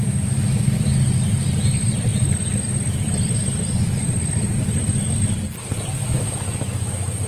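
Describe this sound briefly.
Outdoor ambience.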